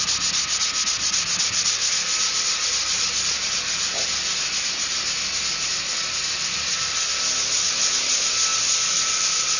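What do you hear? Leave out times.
Dry 800-grit Kovax sandpaper on a hard Mirka hand block rubbed in rapid, even back-and-forth strokes over a BMW M3's bare carbon-fibre roof panel.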